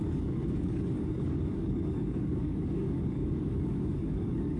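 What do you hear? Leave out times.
Cabin noise inside a Boeing 757-300 on approach with flaps extended: a loud, steady low rumble of engines and airflow, with a faint steady whine on top.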